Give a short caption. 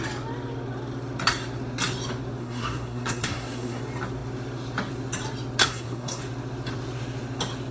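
A metal utensil clinking and scraping against a skillet in sharp, irregular taps as chicken pieces are turned, over a faint sizzle from the pan. A steady hum runs underneath.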